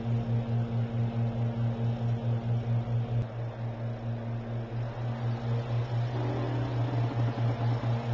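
Stand-up tanning booth running: a steady low hum that pulses about five times a second.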